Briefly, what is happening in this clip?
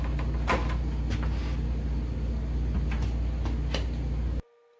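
A steady low hum with a few sharp clicks and knocks as the car's cowl panel is handled with gloved hands.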